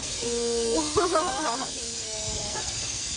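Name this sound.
hiss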